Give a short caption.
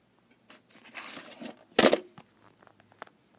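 Plastic VHS cassettes and their cases being handled: a few sharp clicks, a short rustle.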